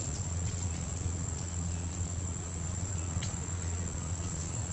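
Insects droning steadily in one high thin tone over a low rumble, with a faint tick about three and a half seconds in and a short knock at the very end.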